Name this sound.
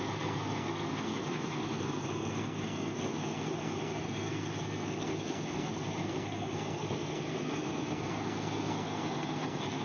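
tractor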